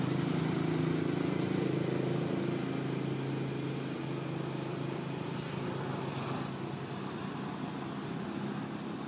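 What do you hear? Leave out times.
A motor vehicle engine running steadily nearby.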